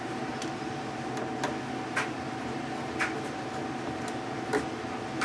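Scattered light clicks and taps of a screwdriver and hands working on a plastic appliance housing, the sharpest about four and a half seconds in, over a steady background hum with a faint steady tone.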